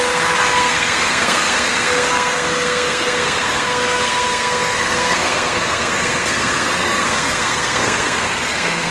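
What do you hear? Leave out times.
Woodmaster WM-1325RB CNC router machining a wood panel: a steady rush of spindle and cutting noise.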